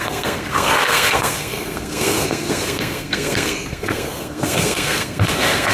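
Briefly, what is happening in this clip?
A hand glue applicator rubbing and brushing glue over a wooden panel, with scattered light clicks and taps of the tool and sheets being handled.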